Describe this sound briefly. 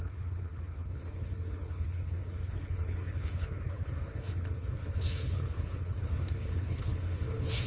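Approaching diesel train's locomotive giving a steady low rumble that grows gradually louder as it nears, with a few sharp clicks along the way.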